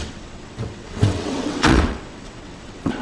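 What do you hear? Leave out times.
Shop-built wooden kitchen drawer and pull-out trash bin being slid open and shut, with a series of sharp knocks as drawer fronts and cabinet doors close.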